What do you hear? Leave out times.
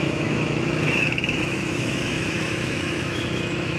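Motorcycle running steadily at low speed through town traffic, its engine hum mixed with road noise.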